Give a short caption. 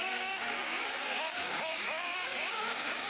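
Several 1:8-scale nitro RC buggy engines racing, their high-pitched whine rising and falling as the cars accelerate and brake, many engines overlapping at once.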